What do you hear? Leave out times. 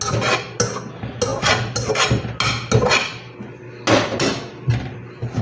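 A steel cooking pot and metal colander clanking and scraping in a stainless-steel sink.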